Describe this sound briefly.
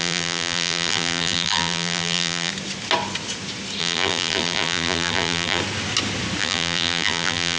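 Scattered small clicks and taps of plastic and metal as a motorcycle headlight unit is handled and its bulb socket worked at, coming irregularly.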